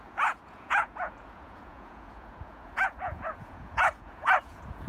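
Dogs barking at play, Komondors and Mudis together: about eight short barks in three quick clusters. A low rumbling noise builds near the end.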